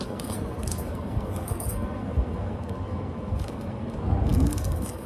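Small clicks and clinks of hands handling a comb in plastic packaging, with the bangles on her wrists clinking as she moves.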